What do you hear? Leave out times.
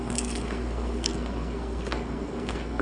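A person chewing a mouthful of microwave popcorn.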